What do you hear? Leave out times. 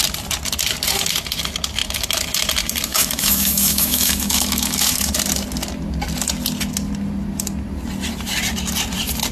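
Clear plastic wrapping crinkling and rustling as hands handle books in their plastic sleeves.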